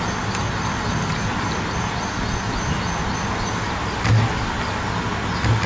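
Computer mouse clicks over a low steady hum: one sharp click with a dull thud about three and a half seconds in, then two quick clicks near the end.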